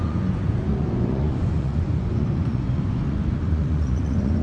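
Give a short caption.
Steady city road traffic: a continuous rumble of vehicle engines and tyres.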